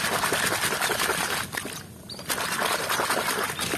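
Water splashing and sloshing as a hand swishes and scrubs a small plastic toy excavator through shallow muddy water, in two bouts with a short pause about one and a half seconds in.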